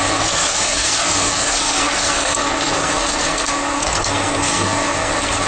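Mutton with onions and spices frying in hot oil in a pressure-cooker pot, a steady sizzle, with a few soft clicks and scrapes from a silicone spatula stirring the meat.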